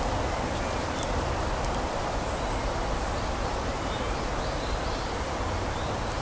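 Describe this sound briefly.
Steady background hiss and low hum.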